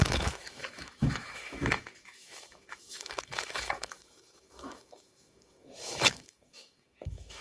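Phone being handled, with fingers rubbing and bumping over it in irregular bursts of rustling and crinkling. A sharp one comes about five and a half seconds in.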